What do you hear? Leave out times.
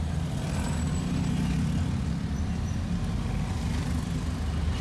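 Steady low engine and road rumble heard from inside a car's cabin while driving slowly in heavy city traffic.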